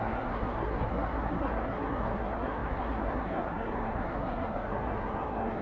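Steady, even rumble of a Boeing 777F freighter's GE90 jet engines, with no clear change in pitch or level.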